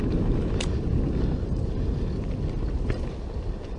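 Wind rushing over the camera microphone mixed with mountain bike tyres rumbling over a dirt trail at speed, with a couple of short sharp clicks.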